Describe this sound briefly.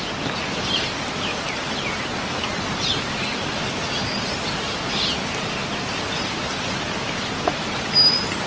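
Steady rainfall on garden foliage, with birds giving short scattered calls throughout.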